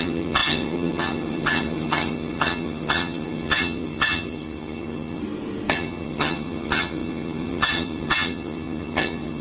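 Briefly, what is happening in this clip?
Hand hammer striking a red-hot damascus steel knife blade on an anvil.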